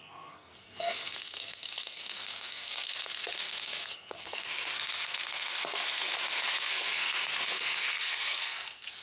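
Chunks of beef rib sizzling and crackling as they fry in a hot wok. The sizzle starts suddenly about half a second in, dips briefly about halfway through, then carries on and dies down near the end.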